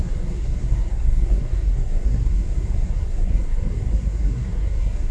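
A car driving along a road, heard from inside the cabin as a steady low rumble.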